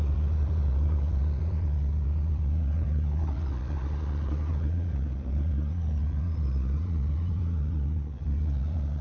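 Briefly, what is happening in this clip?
Heavy diesel engine of an earthmoving machine running steadily with a deep, loud hum.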